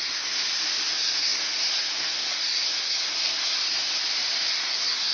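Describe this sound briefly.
Waterfall pouring onto rock, a steady dense rush of falling water, running full after recent rain.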